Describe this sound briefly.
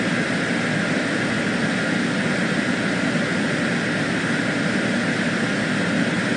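Steady fan hum and hiss of room air-handling equipment, even throughout with no distinct events.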